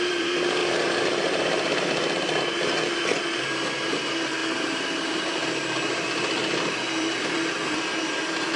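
Electric hand mixer running at a steady speed with a constant motor whine, its twin wire beaters whipping egg whites in a glass bowl toward stiff peaks.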